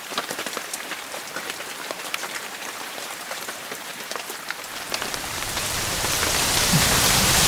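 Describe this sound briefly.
Rain.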